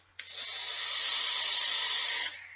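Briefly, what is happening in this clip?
A long drag on a Griffin rebuildable tank atomizer.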